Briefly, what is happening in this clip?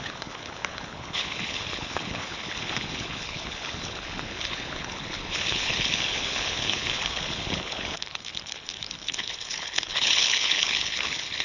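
Chicken sausages sizzling in oil in a frying pan on a wood campfire, the sizzle growing louder in steps a few times as they are moved about with a wooden spatula.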